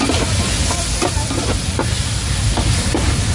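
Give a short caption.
Short noodles, bean sprouts and greens stir-frying on a large iron griddle pan: a steady sizzle with frequent clicks and scrapes of a metal spatula and tongs against the pan.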